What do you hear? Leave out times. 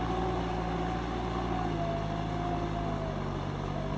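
Kubota M9540 tractor's four-cylinder diesel engine running steadily as it works, with a whine above it that wavers slightly in pitch.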